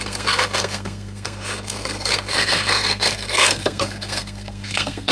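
Sharp knife cutting through foam board: irregular scratchy, rasping strokes.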